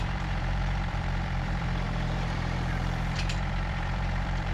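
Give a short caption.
Massey Ferguson GC1725 compact tractor's diesel engine running steadily under load, driving a three-point PTO post-hole auger as it bores into clay soil.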